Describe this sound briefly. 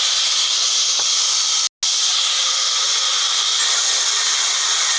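Sawmill band saw blade running through a timber board, a loud, steady, high hissing whine of the blade cutting wood.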